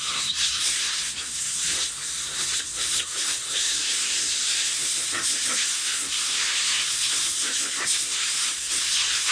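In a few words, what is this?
compressed air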